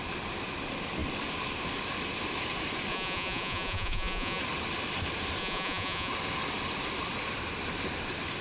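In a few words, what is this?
river rapids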